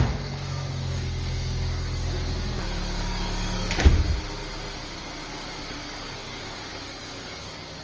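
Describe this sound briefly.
A Mercedes-Benz sedan's engine running steadily.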